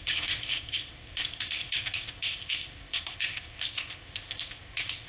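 Computer keyboard typing: an irregular run of quick keystrokes.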